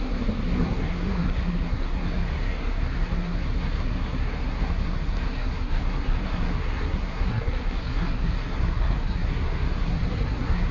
Regent Taipei, Taipei City - in the Plaza
in the Plaza, Environmental sounds, Traffic Sound, Motorcycle Sound, Pedestrians on the road, Binaural recordings, Zoom H4n+ Soundman OKM II
Zhongshan District, 晶華酒店